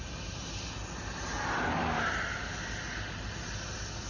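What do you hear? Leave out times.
Steady road and wind noise inside a car driving at speed alongside a running diesel freight locomotive.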